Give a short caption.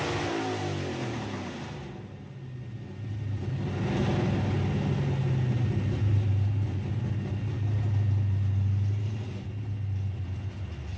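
Stroked 540-cubic-inch big-block Mopar V8 of a 1965 Plymouth Fury running under load on a chassis dynamometer.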